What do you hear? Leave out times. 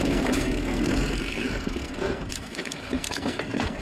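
Yeti SB95 mountain bike riding fast down a dirt trail.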